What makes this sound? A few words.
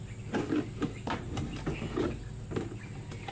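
rooster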